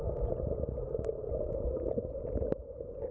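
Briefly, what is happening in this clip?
Underwater drone of a boat motor heard through the water: a steady hum that wavers slightly in pitch over a low rumble.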